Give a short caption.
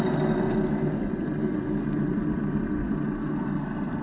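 Heng Long 1/16 M1A2 Abrams RC tank driving: its onboard sound unit plays a steady simulated tank engine over the running of its gear motors and tracks. The engine note shifts now and then as it manoeuvres.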